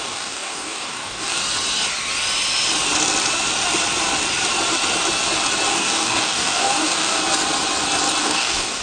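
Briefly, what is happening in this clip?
Corded electric chainsaw cutting through a thick wood panel, running steadily and easing off briefly a few times.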